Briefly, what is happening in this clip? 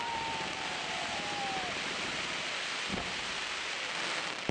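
Fireworks display: a steady crackle and hiss of bursting shells.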